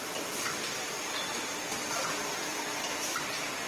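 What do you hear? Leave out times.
Pickle filling machine line running.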